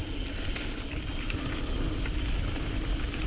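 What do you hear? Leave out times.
Wind buffeting the microphone of a camera on a moving mountain bike.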